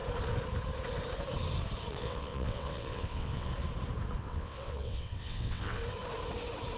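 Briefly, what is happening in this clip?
CAKE electric motorbike's electric motor whining, the pitch wavering up and down with speed, over heavy wind buffeting and rumble from riding fast down a dirt trail.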